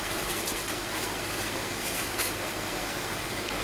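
A marker pen writing on a sheet of paper: faint, short, irregular strokes as words are written out.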